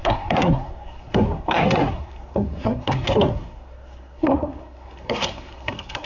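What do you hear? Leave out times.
Irregular knocks, bumps and short scraping rustles of someone climbing a ladder and moving about on a cabin roof, handling sheet material.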